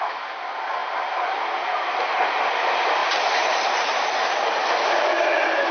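Tokyu 9000 series electric train running in along the platform, its wheel-on-rail noise growing louder as the cars pass close, with a sharp click about halfway through.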